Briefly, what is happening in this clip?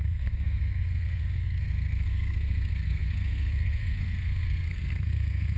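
Motorcycle engine running steadily while riding, a continuous low drone with small rises and dips in pitch.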